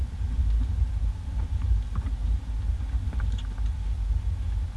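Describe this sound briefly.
1991 Isuzu Trooper driving on a dirt two-track, heard from inside the cabin: a steady low engine and road rumble with occasional light clicks and knocks.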